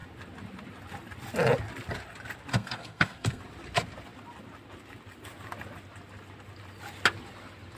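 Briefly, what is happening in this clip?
Rabbits feeding on fresh grass.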